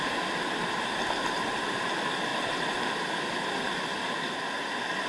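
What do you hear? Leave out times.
Mountain stream rushing over rocks: a steady rushing of water.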